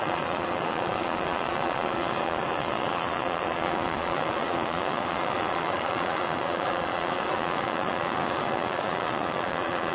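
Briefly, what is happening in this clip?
Handheld butane gas torch burning with a steady hiss.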